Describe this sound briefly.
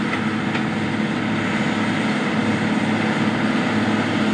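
Case IH 430 Steiger four-wheel-drive tractor's diesel engine running steadily as it works a field.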